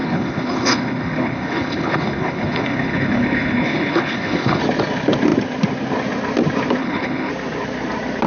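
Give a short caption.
Scattered clicks, taps and knocks from hands handling a VW Golf's tailgate and boot trim.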